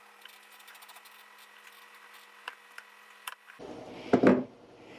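A hand tool scraping and nicking at the plastic of a battery box as a slot is trimmed, in small scattered clicks. About four and a half seconds in, a loud short knock with a brief clatter as the plastic box is handled.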